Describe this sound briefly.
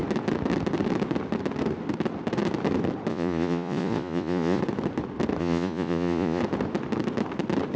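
Fireworks display.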